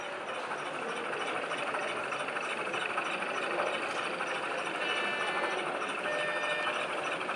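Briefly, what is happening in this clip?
Model railway layout running in a busy exhibition hall: a model diesel shunter moving on the track over a steady background hubbub.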